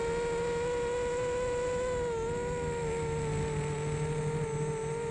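Rooster 230 FPV quadcopter's motors and propellers whining at a steady pitch, heard from on board. The pitch dips slightly twice.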